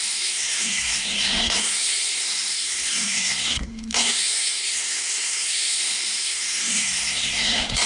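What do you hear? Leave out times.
Miter saw cutting thin slices off a white engineering-plastic rod, over and over; after each cut the motor's pitch falls away as the blade spins down.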